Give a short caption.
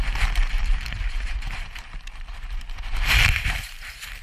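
Tall dry grass rustling and scraping against a GoPro's housing as it pushes through the grass, in several loud crackling surges over a steady low rumble.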